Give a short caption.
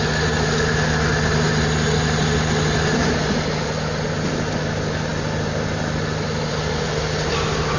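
Raj 14-inch domestic flour mill, belt-driven by a 3 hp electric motor, running steadily while grinding pearl millet (bajra) into flour: a constant hum with an even grinding noise.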